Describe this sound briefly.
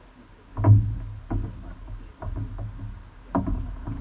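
Single racing scull under way.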